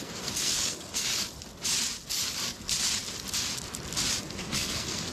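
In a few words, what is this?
footsteps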